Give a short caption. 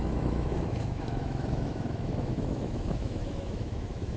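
Motorcycle engine running while riding, with wind rushing past the microphone.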